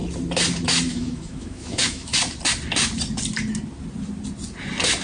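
Pump spray bottle squirting mist onto the scalp and braids in quick short sprays, about ten in all, in three clusters, the largest in the middle.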